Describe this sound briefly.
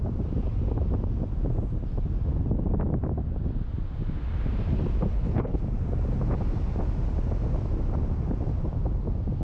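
Wind buffeting the camera's microphone in flight.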